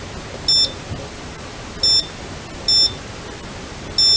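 Four short, high-pitched beeps from the Saeco Incanto S-Class Sirius espresso machine's control panel, one for each press of its menu button while scrolling through the settings, at uneven intervals.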